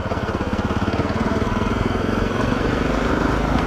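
Honda CRF250L's single-cylinder four-stroke engine running at low revs in an even pulse as the bike rolls along a gravel track, getting a little louder as it picks up speed.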